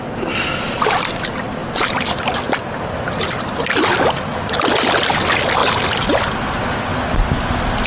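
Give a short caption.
A big hooked catfish splashing and thrashing at the water's surface beside the bank as it is landed.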